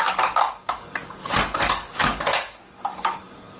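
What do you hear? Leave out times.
Pampered Chef slicer clacking as a lemon is pushed through it: a run of sharp, irregular plastic clicks and knocks, about a dozen strokes.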